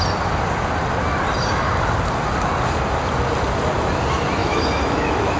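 Steady outdoor background noise with faint, brief high-pitched chirps now and then.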